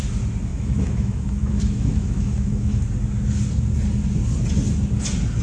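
Steady low rumble with a constant hum inside a moving aerial tram cabin as it rides down its cables, with a few faint ticks.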